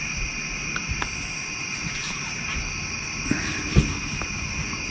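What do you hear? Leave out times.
Steady high chirring of insects, with faint scattered clicks and knocks from a CV axle joint and its rubber boot being handled and fitted.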